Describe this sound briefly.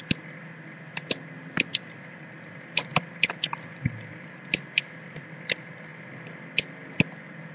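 Computer mouse clicking.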